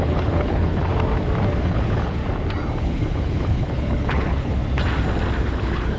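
Steady wind rushing over the microphone of a moving motorcycle, with the motorcycle's engine running underneath.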